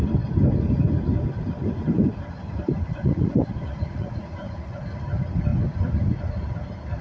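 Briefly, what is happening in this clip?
A CSX SD70ACU diesel-electric locomotive running close by.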